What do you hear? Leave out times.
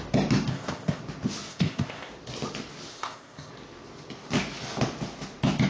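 Hands patting and pressing a round of yeasted batbout dough flat on a hard board, giving a string of dull, irregular pats and thumps.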